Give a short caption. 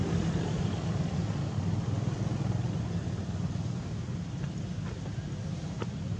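Steady low background rumble.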